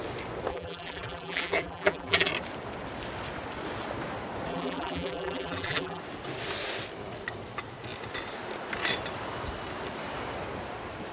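Wind buffeting the microphone over a steady wash of sea. A cluster of sharp clicks and rustles comes about one to two seconds in, with a few more later, as a fabric wind scoop and its rods and fittings are handled.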